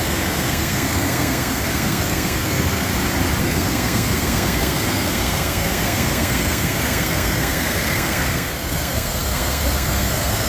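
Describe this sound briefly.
A waterfall in strong flow, rushing steadily.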